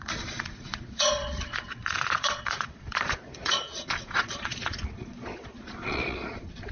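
Crunching footsteps on packed snow and ice, mixed with irregular metal clicks and rattles as a chain-link gate and its latch are handled and shut.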